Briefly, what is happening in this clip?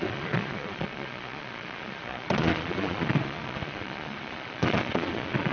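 Aerial fireworks shells bursting.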